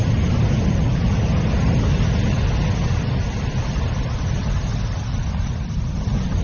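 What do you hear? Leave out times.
Wind rumbling on an action camera's microphone over surf washing across sand, the wash swelling several times as waves run in.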